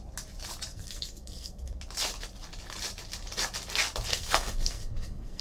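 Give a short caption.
Foil trading-card pack wrapper being torn open by hand and crinkling as the cards are pulled out.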